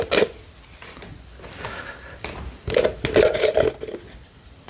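Crisp kerupuk crackers crackling and rustling as they are handled and set down, in two short bouts: one at the start and one about three seconds in.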